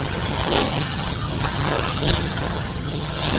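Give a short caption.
Wind buffeting the microphone in an uneven low rumble, with water lapping below a wooden jetty on open lake water.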